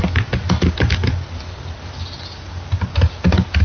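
Typing on a computer keyboard: a quick run of keystrokes, a pause of about a second and a half, then another short run near the end.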